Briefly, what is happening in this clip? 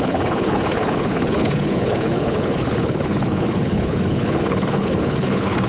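AW101 Merlin helicopter lifting off and climbing away: loud, steady rotor beat over the turbine engines at take-off power.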